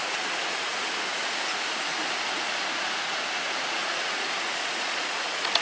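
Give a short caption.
Small forest stream babbling steadily over stones.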